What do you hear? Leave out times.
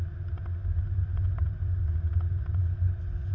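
Steady low rumble in the cockpit of an Airbus A330-200 rolling along the runway after landing.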